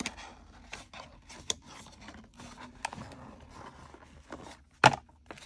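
Hands handling a small cardboard box and its packaging: scattered scrapes, rubs and light rustles, with a sharp tap about two seconds in and a louder sharp knock about five seconds in.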